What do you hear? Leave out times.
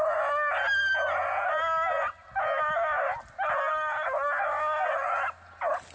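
Pack of young hounds baying, several voices overlapping in long runs of calls. A couple of single drawn-out calls come first.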